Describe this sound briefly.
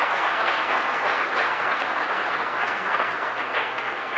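A congregation applauding.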